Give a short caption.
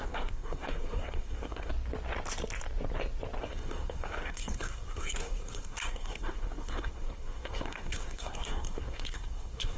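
A person eating Korean black bean noodles with kimchi close to the microphone.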